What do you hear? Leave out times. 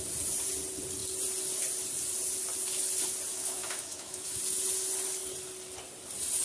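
Numatic Henry canister vacuum cleaner running steadily with a constant motor hum, its floor tool sucking up a pile of sand and dirt from carpet. The suction hiss swells and fades with each push and pull of the tool, with occasional sharp ticks.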